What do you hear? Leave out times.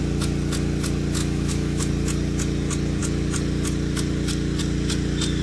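Weathertec 10-67 big-gun impact sprinkler running.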